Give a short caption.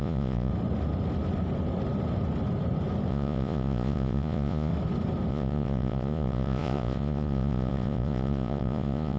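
Steady car-cabin noise from a car driving at road speed: a constant low engine and tyre rumble.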